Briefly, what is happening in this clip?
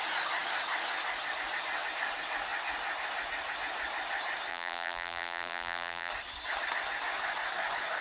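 Power ice auger boring a hole through pond ice: a steady, loud grinding of the motor and the spiral blade shaving ice.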